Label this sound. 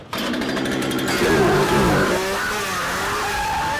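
chainsaw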